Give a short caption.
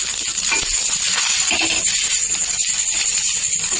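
Dosa batter sizzling on a hot tawa while a ladle scrapes and taps against the pan, spreading fresh adai batter.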